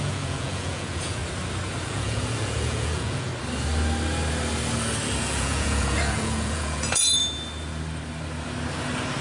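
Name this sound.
road traffic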